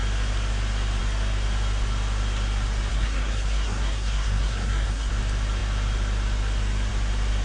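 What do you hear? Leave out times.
Steady low hum with an even hiss, the background noise of the room and its equipment.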